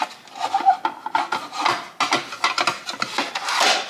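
Clicks and knocks of a fold-out margarita glass rimmer's swivelling trays being fumbled shut, with rubbing between the knocks. The loudest knocks come about two seconds in and near the end.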